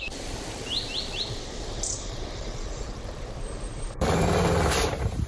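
Outdoor ambience with a few short bird chirps. About four seconds in, a loud rushing noise starts suddenly and lasts about a second and a half.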